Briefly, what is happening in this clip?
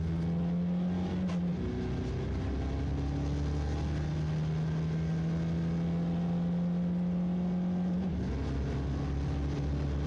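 Volkswagen Polo R Cup's turbo-diesel engine at full throttle, heard inside the race car.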